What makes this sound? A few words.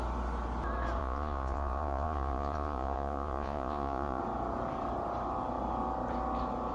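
room hum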